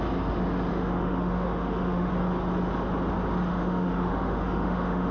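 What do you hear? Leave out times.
The 17 hp Briggs & Stratton engine of a John Deere 102 lawn tractor running steadily while the tractor is driven.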